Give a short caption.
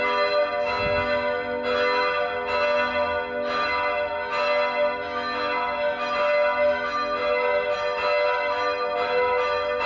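Church bells ringing in a full peal, several bells striking one after another so that their long ringing tones overlap.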